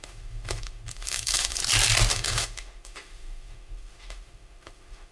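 Trading cards handled by hand: a rustling scrape of cards sliding against each other, loudest about one and a half seconds in, with light clicks as single cards are flipped.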